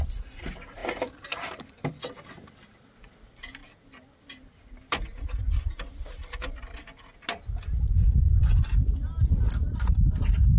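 Scattered light clicks and knocks from work being handled, with a near-quiet stretch in the middle; a low, uneven rumble comes in about seven seconds in.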